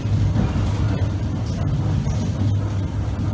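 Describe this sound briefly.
Interior ride noise of an ER9P electric multiple unit running at speed: a steady low hum over the rumble of wheels on the rails, with occasional faint clicks from the running gear.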